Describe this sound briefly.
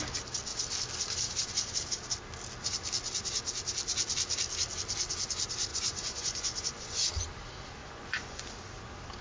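Spice shaker shaken over a bowl of ground meat.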